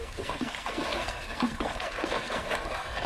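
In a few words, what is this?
dog splashing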